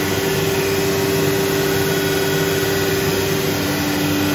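Becker VTLF 250 rotary-vane vacuum pump running steadily: a constant drone with a steady two-note hum, one note of which drops out near the end.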